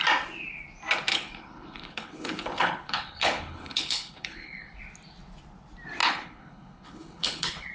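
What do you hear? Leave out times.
Hand ratchet clicking in short, irregular runs as bolts at the camshaft sprockets of a BMW N52 engine are run down before torquing. Birds chirp faintly in the background.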